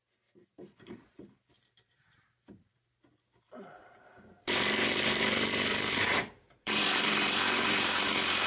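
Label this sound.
cordless drill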